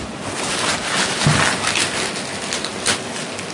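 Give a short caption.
Clear plastic parts bag and bubble-wrap packaging crinkling and rustling as they are handled and cleared away.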